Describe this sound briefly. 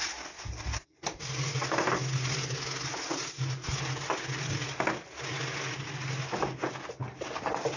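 A wet, soapy sponge scrubbing glass and tile: irregular rubbing strokes.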